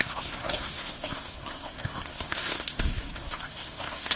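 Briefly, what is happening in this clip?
Shallow floodwater splashing and sloshing.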